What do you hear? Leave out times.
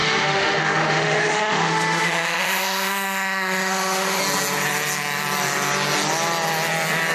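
Several mini stock race cars running laps on an oval track, their engines overlapping and rising and falling in pitch as they accelerate and pass by.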